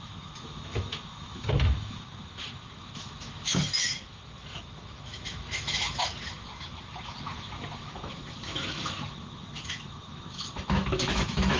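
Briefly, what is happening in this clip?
Dishes being washed by hand at a kitchen sink: scattered clinks and knocks of crockery, pots and cutlery, with short rushes of water.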